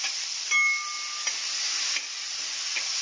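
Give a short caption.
Chopped onions sizzling in hot oil as they are sautéed, stirred with a steel ladle that scrapes and clinks against the metal pan, giving short ringing scrapes several times over the steady sizzle.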